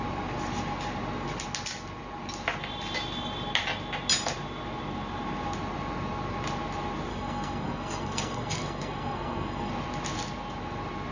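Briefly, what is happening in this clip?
Scattered light knocks and clatter of tools and parts being handled and set down on a workbench, over a steady background hum with two faint steady tones.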